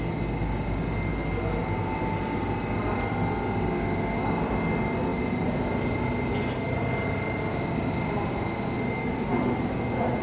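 Passenger train running slowly past on departure, a steady rumble of wheels and running gear with a steady high whine on top.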